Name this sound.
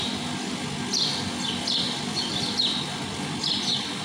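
bird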